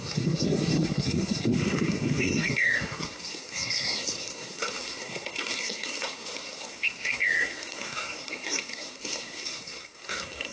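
Small birds chirping outdoors: repeated short, high chirps, with a slightly lower descending call twice. A low crackling rumble, like wind or handling on the microphone, covers the first few seconds.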